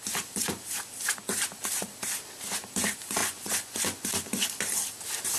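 A fork pushing and scraping through flour and softened butter in a metal mixing bowl, rubbing the butter into the flour: a run of short, uneven scrapes, about three a second.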